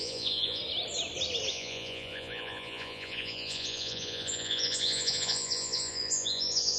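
Dawn chorus: several songbirds singing at once, a dense layer of overlapping chirps and trills that grows a little louder about four seconds in.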